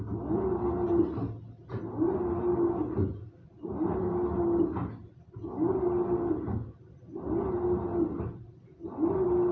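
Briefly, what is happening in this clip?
Samsung washing machine in its wash cycle.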